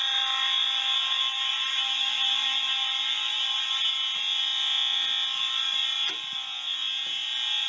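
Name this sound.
fire alarm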